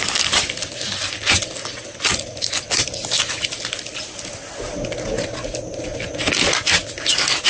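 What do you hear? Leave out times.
Hands kneading, pressing and pulling a large mass of glossy and fluffy slime mixed with clay and foam beads in a glass dish, giving irregular sticky crackles, clicks and squishes. The crackling comes in dense bursts with quieter stretches of slower squishing between.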